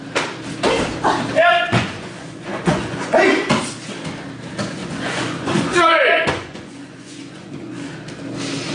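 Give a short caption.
Aikido freestyle throwing.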